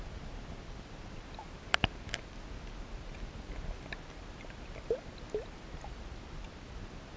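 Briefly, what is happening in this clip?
Muffled underwater sound heard by a submerged camera: a steady low rumble of moving water. A few sharp clicks and knocks cut through it.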